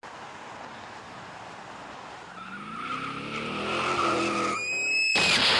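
A car engine revving higher over road noise, a brief tyre squeal, then a sudden loud crash noise about five seconds in.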